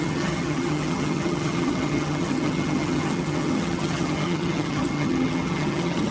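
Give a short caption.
Steady cabin drone of a Boeing 777-300 airliner taxiing, its jet engines at low taxi power, with a faint steady high whine over the low hum.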